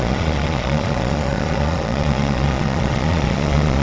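Ducati Diavel's V-twin engine running at a steady cruise, mixed with wind and road noise at the helmet.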